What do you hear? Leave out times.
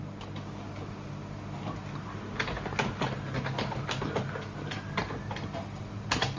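Computer keyboard typing in irregular runs of keystrokes with short pauses, a few keys struck harder than the rest, over a steady low hum.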